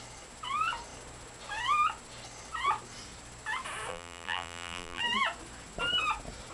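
Three-week-old puppies squeaking and whimpering while they nurse: a string of short, high, rising-and-falling squeals, roughly one or two a second.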